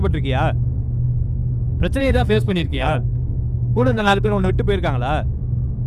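A man speaking Tamil in three short phrases with pauses between, over a steady low hum.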